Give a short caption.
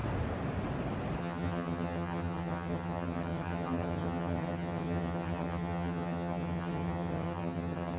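Ocean surf breaking along a rocky shore, a steady even wash of noise with no single wave standing out.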